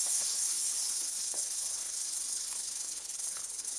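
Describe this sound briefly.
Western diamondback rattlesnake rattling its tail.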